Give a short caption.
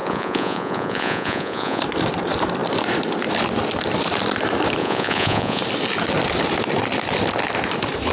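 Wrapping paper being torn and crumpled off a gift box by hand: continuous crackling and rustling.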